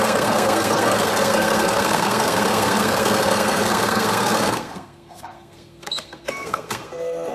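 Brother Innovis 900D computerised sewing machine running steadily, stitching through fabric, working again after a hard jam was cured by cleaning out built-up lint. It stops abruptly about five seconds in, followed by a few light clicks and short tones as its buttons are pressed.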